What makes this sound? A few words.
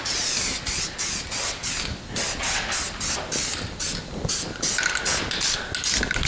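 spray can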